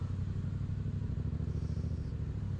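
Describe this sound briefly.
Yamaha MT-07's parallel-twin engine running steadily while riding in slow city traffic.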